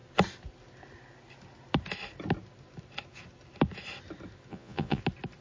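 Stylus tip tapping and clicking on a tablet's glass screen during handwriting: a run of irregular sharp ticks.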